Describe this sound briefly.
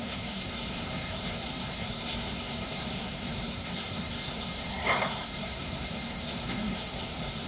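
Beef steak sizzling steadily in hot fat in a cast iron skillet, with a few light clicks early on the way.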